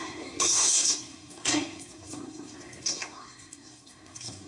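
Metal ladle scraping and knocking against a metal cooking pan while stirring thick gravy: a rasping scrape about a second in, then a few sharp clinks.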